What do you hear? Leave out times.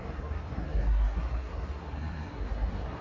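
Strong gusty wind buffeting the microphone with a low rumble.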